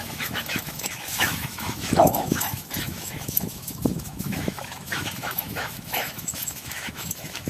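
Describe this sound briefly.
A Boxer and a cattle dog mix playing rough, with short, irregular dog vocalizations and quick scuffling steps in sand.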